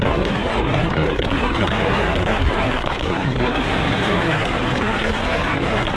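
Snowmobile engine running steadily as the sled rides along a snowy trail, very loud on the microphone, with wind buffeting it.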